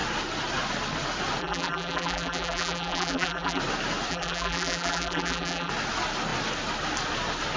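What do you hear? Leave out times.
Steady rain falling, an even hiss that holds without break.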